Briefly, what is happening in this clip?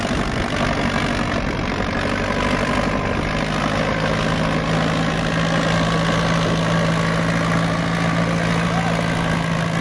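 Sonalika DI 60's four-cylinder diesel engine running steadily under load as the tractor pulls a cultivator through dry soil.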